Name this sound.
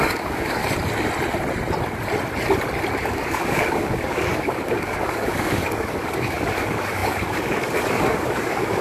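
waves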